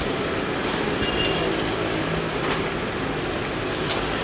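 Tomato sauce simmering in a large cast-iron pan, with a few soft bubble pops over a steady low rumble.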